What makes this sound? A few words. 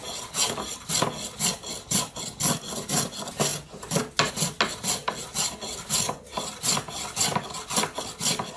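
hand plane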